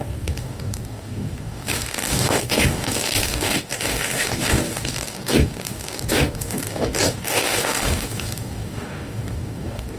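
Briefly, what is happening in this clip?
Hands kneading and squeezing a large batch of thick glossy slime full of foam beads: irregular crackling clicks and crinkles in bursts, with a few brief pauses.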